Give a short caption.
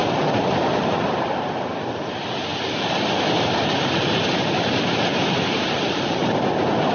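Ocean surf breaking on a beach of rounded cobbles.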